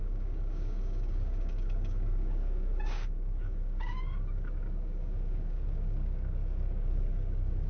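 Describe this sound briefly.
Cummins NTC400 inline-six diesel engine idling steadily with a low, even drone.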